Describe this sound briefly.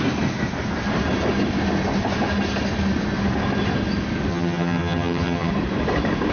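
Mixed freight train's boxcars, covered hoppers and tank cars rolling past.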